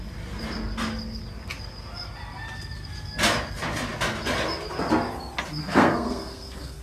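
Rooster crowing several times, against a steady high-pitched insect trill.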